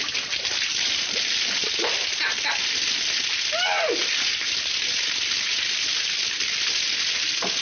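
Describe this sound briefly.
Water spraying and splashing from a leaking pipe, a steady hiss throughout.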